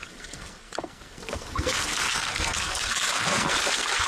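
Water splashing hard at the surface, starting about two seconds in and cutting off near the end: a hooked sockeye salmon thrashing.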